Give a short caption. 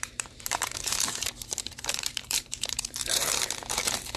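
Foil wrapper of a trading-card pack crinkling and tearing as it is handled and ripped open: a run of sharp crackles and rips.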